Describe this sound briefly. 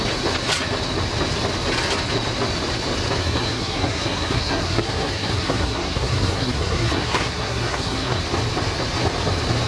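NSW 38 class steam locomotive and its train running along the line: steady rail noise and clickety-clack over the rail joints, with steam hiss.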